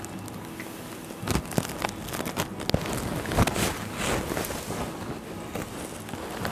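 Tussar silk sari fabric being handled and gathered, its stiff silk rustling and crackling unevenly, with sharper rustles about one and a half and three and a half seconds in.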